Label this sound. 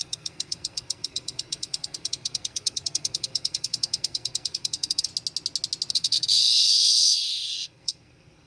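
cicada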